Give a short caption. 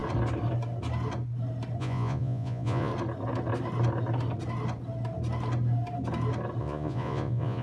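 HP DeskJet Ink Advantage all-in-one inkjet printer making a copy: its scanner carriage and print head run in a whirr broken by repeated passes as the printed page feeds out, over a low steady hum.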